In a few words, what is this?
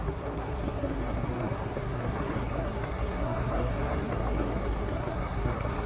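helicopter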